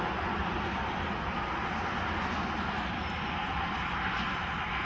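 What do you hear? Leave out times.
Steady rumble of distant road traffic, with a few faint bird chirps now and then.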